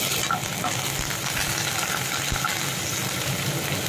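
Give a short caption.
Hot oil sizzling in a nonstick kadai as green chilli pieces and curry leaves fry in a tempering of chana dal, urad dal, mustard and cumin seeds, with a steel spatula stirring through the pan.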